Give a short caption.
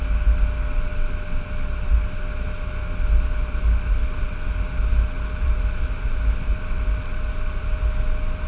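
Honda 150 four-stroke outboard motor running under load as it tows a skier.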